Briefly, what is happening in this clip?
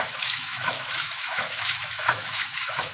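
Homemade 4-inch PVC hydraulic ram pump running.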